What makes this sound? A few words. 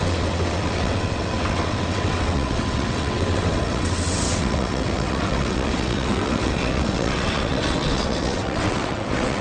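freight train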